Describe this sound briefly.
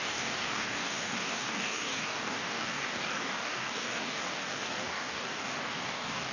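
Shallow forest stream rushing and splashing over rock slabs in small cascades.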